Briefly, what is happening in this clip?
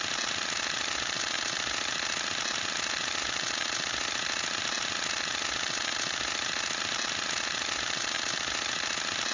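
Canon EOS-1D X Mark II's mirror and shutter firing in continuous high-speed burst, a rapid, unbroken mechanical clatter that holds an even pace throughout.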